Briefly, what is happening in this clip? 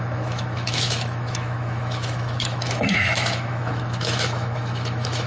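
Light clicks and clacks of hard plastic toy pieces being handled, scattered irregularly over a steady low hum.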